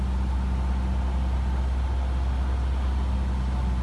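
Cessna 150's four-cylinder Continental O-200 engine and propeller droning steadily, heard from inside the cockpit on final approach.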